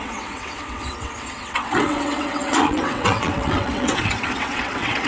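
Hydraulic concrete block making machine running: a steady mechanical hum comes in about two seconds in, with a few sharp clanking knocks, the loudest near the middle and near the end.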